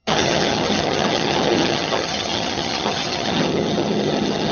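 Heavy rain on a car driving along a wet highway, with tyres hissing through standing water: a steady, dense wash of noise. It starts suddenly about a quarter of a second in, after a moment of silence.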